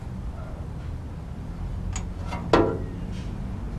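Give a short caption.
Steel wrench working a 19 mm bolt on a Unimog U1300L's oil filter housing.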